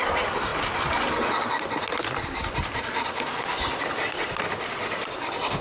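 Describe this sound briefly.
Chimpanzee panting in excitement at close range, breathy pants with scattered clicks and rustles of handling against the microphone.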